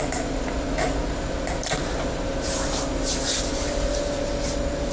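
A few sharp computer-mouse clicks in the first two seconds, then a few soft hissy puffs over a faint steady hum.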